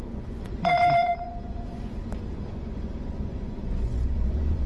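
A single bright ringing tone about a second in, fading away within about a second, over the steady low rumble of the car's engine and road noise; the rumble swells near the end.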